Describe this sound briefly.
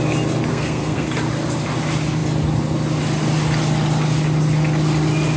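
Boat engine running at a steady speed, a low even drone.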